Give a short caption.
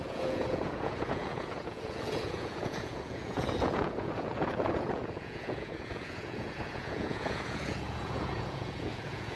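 Freight train of railroad tank cars rolling past, their steel wheels rumbling steadily on the rails, with irregular louder clanks along the way.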